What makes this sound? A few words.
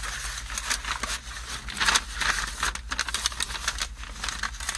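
paper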